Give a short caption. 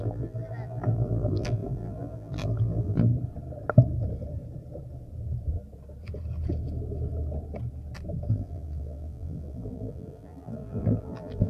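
Muffled underwater sound picked up by a submerged camera: a low rumble and sloshing of water.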